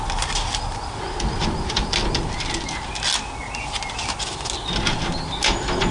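Thin laser-cut stencil card parts being handled and stacked: light rustling of card with a handful of small clicks and taps at irregular intervals, the sharpest near the end.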